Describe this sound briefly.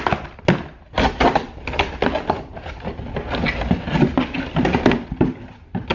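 Delivery packages being torn open and handled: crinkling plastic and paper wrapping, tearing, and scattered sharp knocks and clicks.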